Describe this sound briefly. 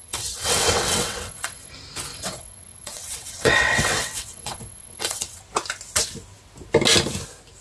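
Paper and a clear plastic sheet crinkling and rustling as they are handled on a craft table, with soft sliding scrapes of paper on the cutting mat.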